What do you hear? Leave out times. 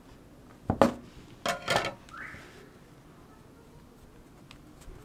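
Metal bench scraper chopping through soft dough and knocking on a wooden board.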